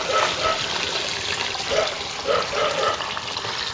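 Steady trickling, splashing liquid with a hiss, with people talking quietly behind it.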